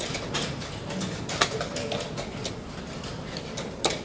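Irregular clicks and clacks of wooden chess pieces being set down and chess clocks being pressed at many boards during blitz games, over a low background din. The sharpest click comes about one and a half seconds in.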